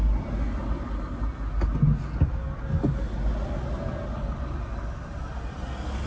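Road vehicle on the move: a steady low rumble of engine and road noise, with a few short knocks about one and a half to two and a half seconds in.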